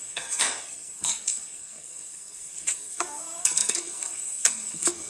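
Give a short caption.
A metal spatula scraping and clinking against the inside of an aluminium pressure cooker, stirring sliced onions as they fry in oil, with a steady sizzle underneath.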